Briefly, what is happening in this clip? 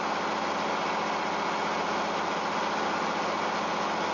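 The power-unit engine of a Frick 00 circular sawmill running steadily at a constant speed, with the saw out of the cut.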